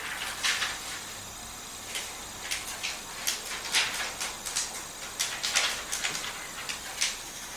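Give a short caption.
Paper rustling and crinkling as it is handled: a run of short, irregular, dry swishes.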